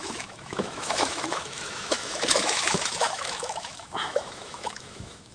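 Hooked smallmouth bass splashing and thrashing at the surface beside a kayak as it is drawn in to be landed. The splashing is loudest in the middle and dies down near the end.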